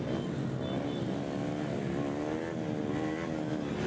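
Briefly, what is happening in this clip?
Many small single-cylinder motorcycle engines, Honda Groms and 50cc pit bikes, running and revving together. Several engine pitches rise and fall over one another without a break.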